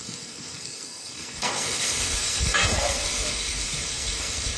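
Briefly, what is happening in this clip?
Food sizzling on a hot Blackstone flat-top griddle.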